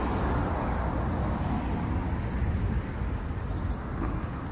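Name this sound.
traffic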